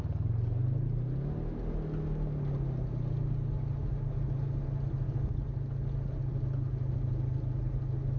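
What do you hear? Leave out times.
Polaris RZR side-by-side's engine running while driving on gravel.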